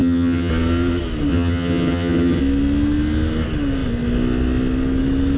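Honda CBR250R's single-cylinder engine pulling under acceleration, its pitch rising steadily and dropping twice at upshifts, about a second in and about three and a half seconds in. Wind rush hisses over the engine.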